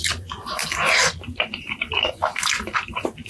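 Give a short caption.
A person chewing a mouthful of buffalo chicken mac and cheese close to the microphone: quiet, irregular wet mouth smacks and clicks.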